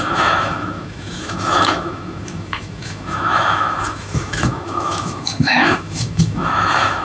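Carving knife shaving the edges of a wooden spoon: a series of faint, short scraping cuts about a second apart, the loudest about five and a half seconds in.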